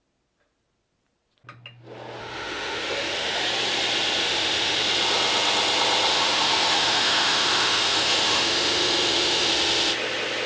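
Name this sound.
belt grinder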